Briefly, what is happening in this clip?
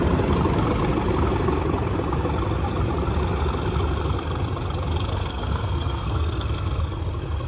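Class 37 diesel locomotive's English Electric V12 engine working as the train pulls away, its sound fading steadily as it draws into the distance.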